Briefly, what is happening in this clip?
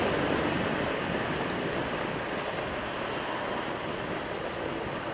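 Motorcycle riding at speed on a concrete highway.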